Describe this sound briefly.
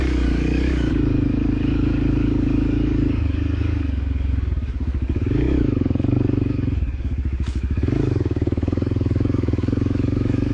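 Motorcycle engine running under way on a dirt trail, steady for most of the time.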